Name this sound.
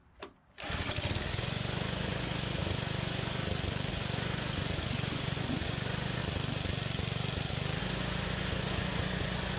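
lawn mower engine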